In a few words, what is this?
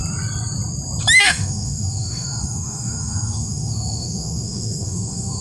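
insects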